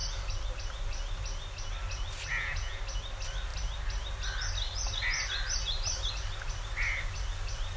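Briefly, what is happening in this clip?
Several birds singing and calling.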